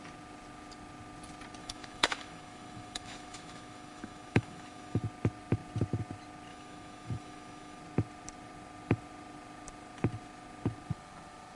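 Irregular sharp clicks and knocks, a dozen or so, with a quick run of them about five and a half seconds in, over a steady low hum.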